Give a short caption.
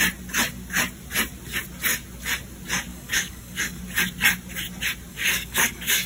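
Paintbrush scrubbing watercolour back and forth on paper.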